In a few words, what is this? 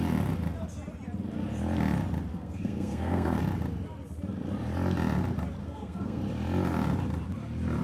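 motorcycle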